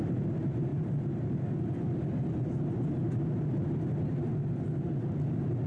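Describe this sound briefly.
Steady, loud cabin noise inside a Boeing 787-8 airliner in flight, a low drone of engines and rushing air with no change in level.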